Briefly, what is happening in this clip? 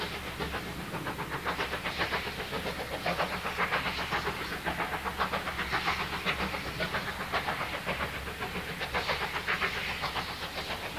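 Steam locomotive hauling a train and working hard, its exhaust chuffing in a rapid continuous beat.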